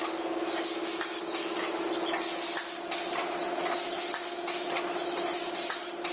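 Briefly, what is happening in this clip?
Patch-handle bag making machine running: a steady motor hum with continual clicking and clatter from its moving sealing and punching heads.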